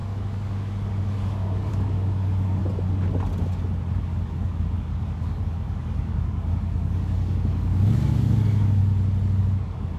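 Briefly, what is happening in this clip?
Twin-carburettor V8 of a 1960s Ford Galaxie, heard from inside the cabin while driving.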